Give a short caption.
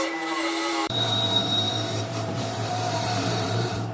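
A bench motor spinning a brass wire brush wheel, with the bristles rubbing and scraping against a ceiling fan's metal motor cover to strip rust and grime.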